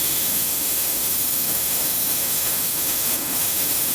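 Airbrush spraying paint at about 28 psi: a steady hiss of compressed air with a brief flare about three seconds in. The paint is too thick and the airbrush is blocking (clogging), so it needs thinning.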